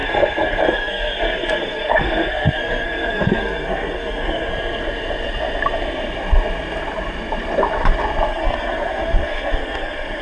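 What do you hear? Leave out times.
Underwater sound in a swimming pool: a steady hum of several high tones under a wash of water noise, with scattered knocks and splashing as swimmers move and dive to the bottom.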